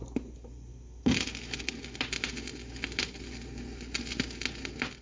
Sound effects > Objects / House appliances
COMPhono-Samsung Galaxy Smartphone Vinyl Record, Needle Down, Groove Noise Nicholas Judy TDC
A vinyl record needle down and groove noise.
down, record, needle, Phone-recording, groove, noise, vinyl